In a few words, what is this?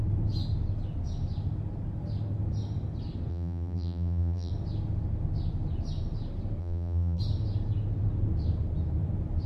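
bird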